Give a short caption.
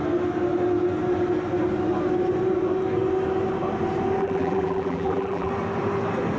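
Loud, steady whine of aircraft and ground machinery on an airport apron over a rushing hum, with the pitch creeping slightly upward.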